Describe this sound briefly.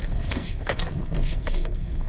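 Steady low road and engine rumble inside a moving car.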